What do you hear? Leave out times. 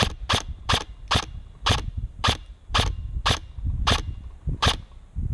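Airsoft rifle shots.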